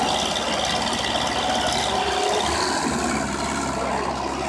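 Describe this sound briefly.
Diesel engines of two MTZ-80 tractors running hard under heavy load, pulling against each other on a chain, a steady loud drone throughout.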